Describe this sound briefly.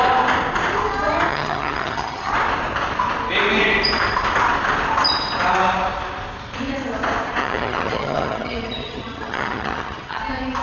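Table tennis rallies: the plastic ball repeatedly clicking off rubber paddles and bouncing on the tabletops, several tables' worth of hits overlapping.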